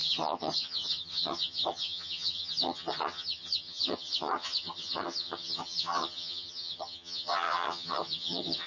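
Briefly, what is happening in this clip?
Native chickens: chicks peep constantly in a high chorus while a hen clucks in short calls.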